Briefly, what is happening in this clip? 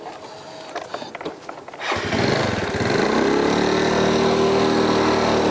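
A few faint knocks and shuffles.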